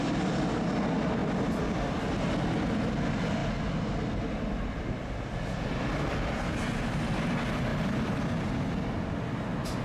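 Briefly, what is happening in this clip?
Boeing 737 jet engines running loud on the runway, a steady heavy rumble and roar.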